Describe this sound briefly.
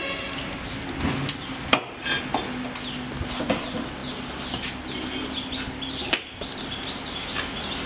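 A heavy cleaver chopping through a fish onto a wooden chopping block.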